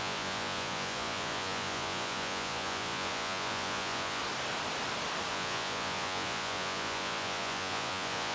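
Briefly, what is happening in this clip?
Steady rushing of a mountain headwater stream.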